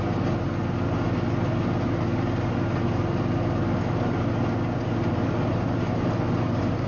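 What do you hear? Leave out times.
Tractor engine running steadily under load, driving a Gehl 400 pull-type forage harvester that is chopping standing corn.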